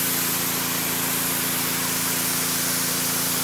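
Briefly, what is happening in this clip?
Pressure washer spraying a steady jet of water, hissing, with the machine's motor humming steadily underneath.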